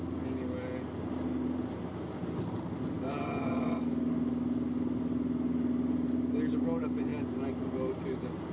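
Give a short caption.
Engine and exhaust of a 1983 VW Rabbit GTI heard from inside the cabin while driving.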